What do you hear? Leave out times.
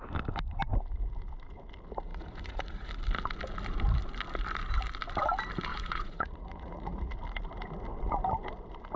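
Underwater water noise on a diving camera: a low rushing and gurgling as it moves through the water.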